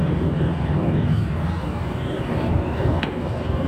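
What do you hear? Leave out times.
Steady low rumble of a moving vehicle heard from inside the cabin, with tyre and engine noise at highway speed.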